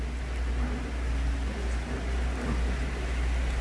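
Steady low hum with an even background hiss: room tone with no distinct event.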